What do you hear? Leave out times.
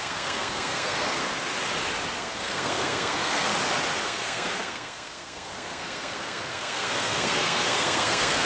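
Small sea waves breaking and washing up a sandy beach: a continuous surf wash that swells and eases with each wave, with brief lulls between the larger sets.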